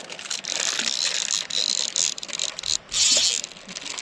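Fly reel's drag buzzing and clicking as a hooked trout pulls line off it, with a louder, faster run about three seconds in.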